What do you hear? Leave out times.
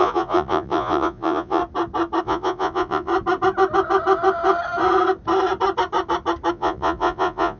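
Domestic hens clucking.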